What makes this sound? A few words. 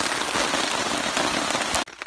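rain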